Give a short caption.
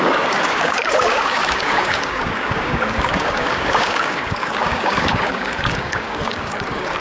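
Flowing river water: a steady rushing hiss, with a few short splashes and knocks here and there.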